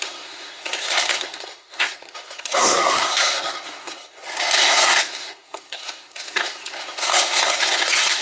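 Workbench handling noise: about four bursts of rustling and scraping, each roughly a second long, as an RC model jet's wing panel, a towel and tape are handled and worked on.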